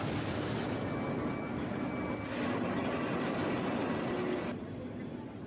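Newspaper printing press running: a loud, steady mechanical noise with a low hum, which thins out about four and a half seconds in and fades away near the end.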